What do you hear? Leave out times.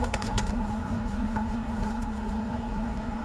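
Steady machine hum made of several constant tones over a low rumble, with a few faint short clicks scattered through it.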